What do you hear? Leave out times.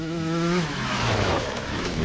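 Small youth mini dirt bikes racing past one after another, engines revving up and falling in pitch as each rider throttles and backs off.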